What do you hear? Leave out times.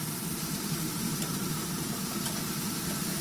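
Hamburger patties and hot dogs sizzling steadily on a grill over a steady low hum, with a few light clicks of tongs and a fork against the grate as the patties are turned.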